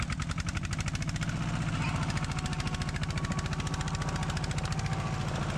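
A vehicle engine running with a rapid, even thumping beat that swells during the first second and then holds steady.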